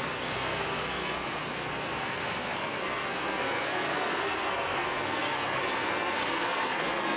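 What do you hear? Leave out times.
Garuda Indonesia Boeing 737's jet engines on its landing rollout, a continuous rushing roar.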